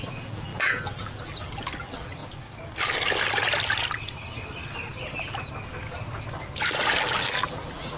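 Water poured from a bowl into an aluminium pot of flour, splashing in two bursts of about a second each, with a short sharp splash about half a second in.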